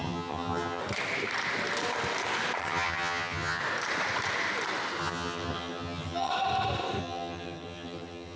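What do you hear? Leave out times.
Table tennis ball clicking off bats and table in a rally, over the murmur of the hall.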